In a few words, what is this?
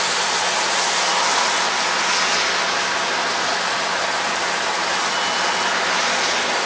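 traffic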